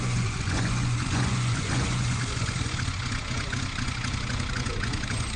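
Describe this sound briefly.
Valach 280 B4 four-cylinder petrol engine of a half-scale Piper Clipped Wing Cub model running steadily at low throttle as the plane taxis.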